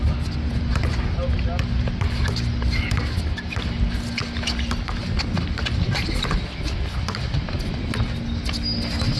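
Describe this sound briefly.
A basketball bouncing on an outdoor concrete court during a pickup game, with sharp, irregular thuds throughout. Players' voices call out in the background.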